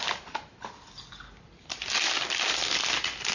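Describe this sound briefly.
Blind-box packaging being handled and opened, its wrapper crinkling. A few sharp handling clicks come first.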